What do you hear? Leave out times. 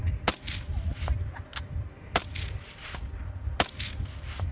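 Rifle shots fired at a coyote.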